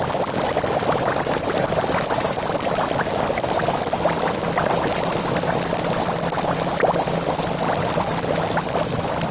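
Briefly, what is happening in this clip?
Countless air bubbles escaping from dry stream-bed sand as returning river water soaks into it: a dense, steady fizzing made of many tiny pops.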